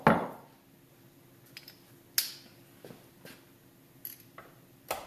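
Metal tools being handled: a steel socket extension and torque wrench clinking and clicking as they are fitted onto a torque adapter held in a vise. Two sharp knocks come right at the start, then a scatter of lighter clicks.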